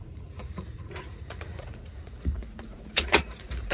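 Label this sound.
handling noise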